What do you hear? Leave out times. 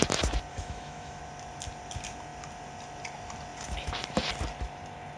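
Dogs being hand-fed treats.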